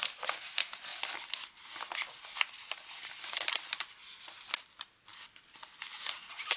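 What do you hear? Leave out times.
Frosted PEVA plastic shower curtain liner being handled and crumpled, crinkling and rustling with many small crackles.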